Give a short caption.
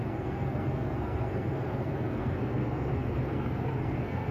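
Steady, loud drone of running engine-room machinery, with a low hum underneath.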